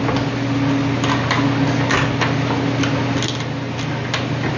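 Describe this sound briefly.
Scattered light knocks and clicks as plywood fixture pieces are handled and slid along a rail and a T-bolt knob is fitted, over a steady low hum.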